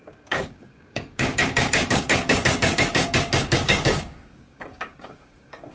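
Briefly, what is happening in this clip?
Small hammer tapping rapidly on an annealed copper disc held in a bench vise, flanging the edge of a copper boiler end plate.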